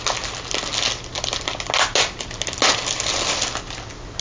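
Plastic bag wrapping crinkling and rustling as it is handled and pulled open, with a few sharp, louder crinkles about two seconds in and again near three seconds, tapering off near the end.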